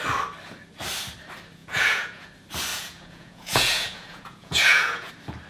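A man breathing hard from strenuous exercise: forceful, rasping puffs of breath about once a second, out of breath.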